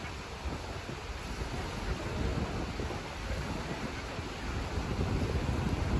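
Steady roar of the Horseshoe Falls at Niagara and the churning river below, mixed with heavy wind buffeting the microphone.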